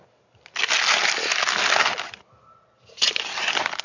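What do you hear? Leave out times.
Rustling and crinkling handling noise as gear is picked up and packed, in four separate bursts, the last ending in a thump.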